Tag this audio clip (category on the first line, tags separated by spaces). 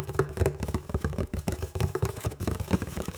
Sound effects > Objects / House appliances
cleaning lid bucket liquid scoop foley tip slam debris hollow shake knock spill water pour metal fill pail clang container garden carry kitchen object tool handle household plastic drop clatter